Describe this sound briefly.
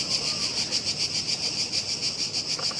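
A chorus of insects buzzing in a high, even, fast pulse that keeps on without a break.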